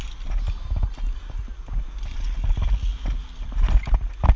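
Irregular hollow footsteps and knocks on the wooden beams of a high ropes course obstacle, over a steady low rumble of wind on the microphone.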